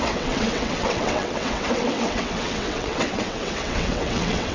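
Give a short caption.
Passenger train running, heard from aboard a carriage: a steady rolling rumble with wheels clacking over the rail joints.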